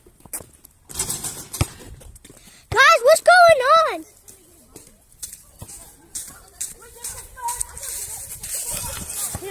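Footsteps crunching and rustling through dry fallen leaves, in short uneven crackles. About three seconds in, a young person's wordless voice rings out for about a second, the loudest sound here.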